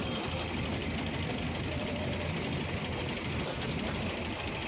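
Tractor diesel engines running steadily, with a rapid even firing beat, while a tractor-driven soil loader works and pours earth into a trolley.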